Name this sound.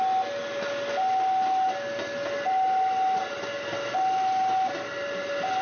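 level crossing alarm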